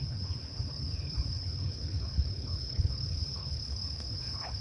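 Crickets trilling in one steady, continuous high note, over a low, uneven rumble.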